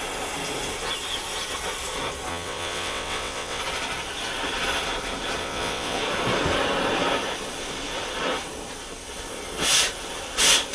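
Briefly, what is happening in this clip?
Oxy-fuel torch flame hissing steadily as it heats the starter ring gear on a flywheel.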